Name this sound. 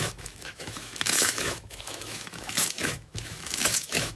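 slime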